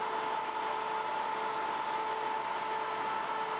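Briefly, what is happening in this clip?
Train standing at the station platform, its engine and on-board equipment running with a steady hum and a constant whine.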